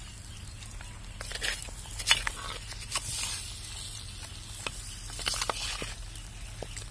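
A spoon stirring thick, wet cooked meat and bones in a clay pot: squelching with scattered clicks and scrapes against the pot and bones, the sharpest knock about two seconds in.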